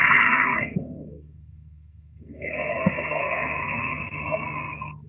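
Deep, slow breaths close to a body-worn microphone: one long breath ending about half a second in, then after a short pause another long breath of about two and a half seconds. A faint steady low hum lies underneath.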